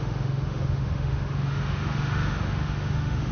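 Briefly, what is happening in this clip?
A motorbike engine runs steadily while riding along a street, with wind and road noise.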